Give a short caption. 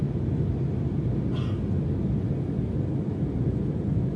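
Steady low drone of jet engines and rushing air inside an airliner cabin in cruise flight, heard from a window seat beside the wing.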